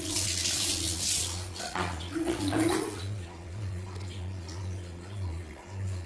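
Water poured from a plastic scoop splashing over a baby monkey during a bath, in two spells in the first three seconds, then quieter dripping. A brief voice-like sound rises about two and a half seconds in, over a steady low hum.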